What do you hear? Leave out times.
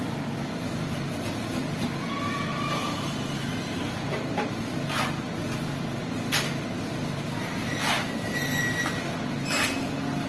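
A machine running with a steady low hum.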